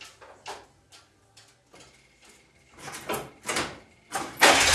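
Scattered knocks and clunks, then about four and a half seconds in the 1946 Dodge Power Wagon's flathead six-cylinder engine catches and runs loudly. It fires up after a tune-up with re-adjusted ignition points.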